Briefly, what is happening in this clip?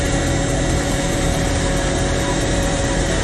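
Cat AP655F asphalt paver's diesel engine running steadily at close range, with a constant even drone.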